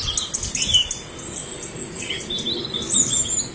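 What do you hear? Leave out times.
Dawn chorus: several birds singing at once, with overlapping high chirps, whistled phrases and rapid trills.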